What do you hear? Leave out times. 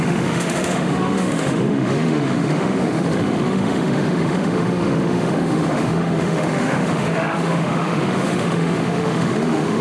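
Several quarter midget race cars' small single-cylinder engines running together, loud and continuous, their pitches rising and falling as the cars circle the oval.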